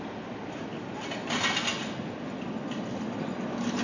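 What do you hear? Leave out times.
San Francisco cable car rolling along its rails toward the listener and passing close, a rumble with rattling that grows steadily louder.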